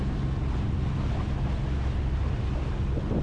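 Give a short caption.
25 hp Mercury four-stroke outboard motor running under way at a steady speed, holding an even pitch, with wind buffeting the microphone.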